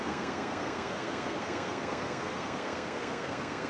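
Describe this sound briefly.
Steady rushing noise, even and unchanging, with no distinct footsteps or other events standing out.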